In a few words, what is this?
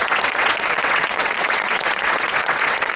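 applause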